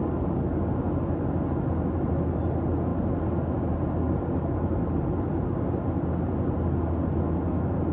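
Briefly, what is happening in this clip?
Steady cabin noise of a Boeing 737-700 in cruise, heard from inside the cabin: a constant low rumble of airflow and its CFM56-7B turbofan engines, with no change in pitch or level.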